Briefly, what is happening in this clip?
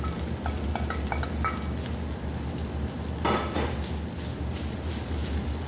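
Minced meat and rice sizzling steadily in a frying pan on a gas burner.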